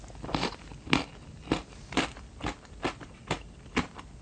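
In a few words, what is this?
chewing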